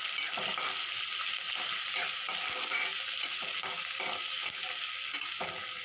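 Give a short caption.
Chopped onion frying in hot oil in a kadhai, sizzling steadily.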